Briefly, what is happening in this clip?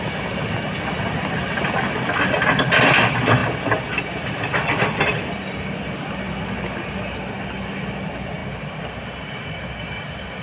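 Kobelco SK210 long-reach excavator's diesel engine running steadily under hydraulic load.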